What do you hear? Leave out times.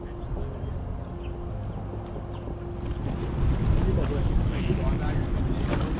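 Wind rumbling on the microphone on an open beach.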